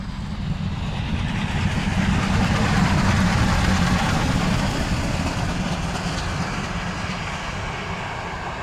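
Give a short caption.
Passenger train of vintage coaches passing.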